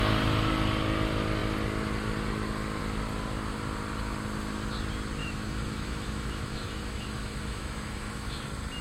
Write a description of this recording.
birds call, stream, Traffic sound